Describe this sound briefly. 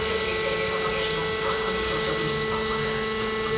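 A 2000 Rachner R 1000 pile turner's drive motor runs with a steady hum, with one strong constant tone, as the machine tilts its clamped platens over.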